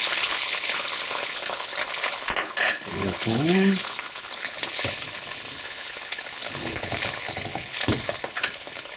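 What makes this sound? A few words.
frying egg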